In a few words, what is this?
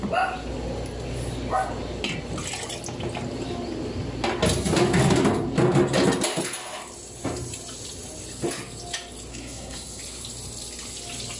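water tap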